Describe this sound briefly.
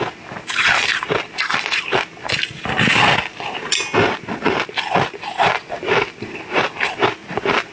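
Eating sounds from a purple star-shaped cake: repeated crunchy bites and chewing, with irregular crackles packed close together throughout.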